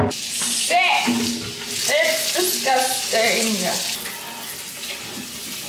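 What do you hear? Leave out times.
Kitchen faucet water running into the sink and splashing over a glass fridge shelf as it is rinsed, in two stretches with a pause and a couple of knocks between them.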